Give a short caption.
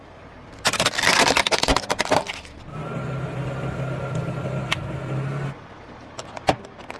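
A car tyre rolling slowly over small objects on asphalt and crushing them.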